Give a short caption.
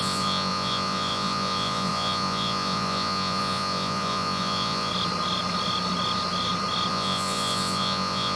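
Crickets chirping in a fast, even pulse over a steady hum with a constant high tone.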